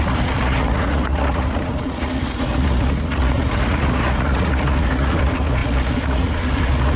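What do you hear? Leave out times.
Wind buffeting the action camera's microphone and a mountain bike's tyres rolling over a rough dirt trail at speed, with short rattles and knocks from the bike over the bumps.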